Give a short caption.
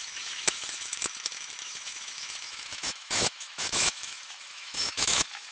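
Irregular small clicks, taps and scrapes of hand assembly: a screwdriver turning bolts into a wooden frame and metal hand tools and small bolts being picked up and set down.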